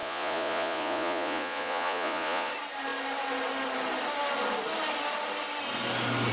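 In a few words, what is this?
angle grinder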